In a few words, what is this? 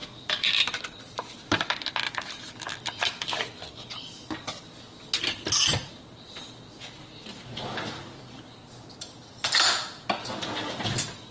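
cutlery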